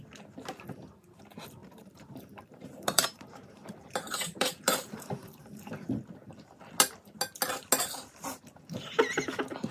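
People eating a meal: chewing and mouth sounds with scattered clinks and taps of cutlery on dishes.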